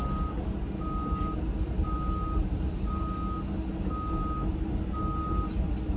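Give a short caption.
Caterpillar 313 hydraulic excavator's diesel engine running steadily.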